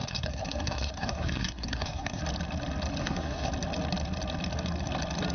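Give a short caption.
Steady low rumble of wind and road noise on a bicycle-mounted camera while riding, with car engines idling in a queue of traffic alongside and occasional small knocks from the road surface.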